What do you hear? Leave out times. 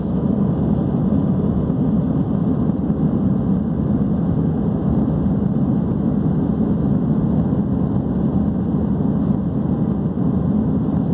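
Airbus A321's jet engines at low taxi thrust, heard inside the cabin over the wing: a steady low drone that holds at one level throughout.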